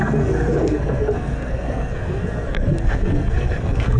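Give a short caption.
Muffled underwater sound of a scuba dive: bubbling and gurgling from the divers' regulators and exhaled air, with a few short clicks.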